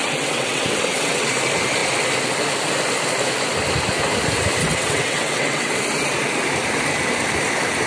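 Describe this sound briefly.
Steady rushing and splashing of floodwater churned up by a moving van, with a faint thin high whine running underneath.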